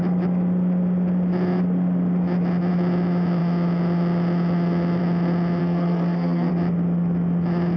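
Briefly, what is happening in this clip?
Motors and propellers of a camera drone in flight, picked up by its onboard microphone.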